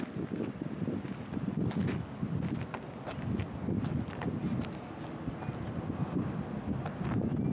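Footsteps on asphalt as the person filming walks, with light wind on the microphone and scattered small knocks.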